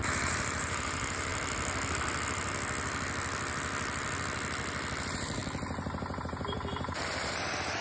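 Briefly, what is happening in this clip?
Heavy diesel machinery.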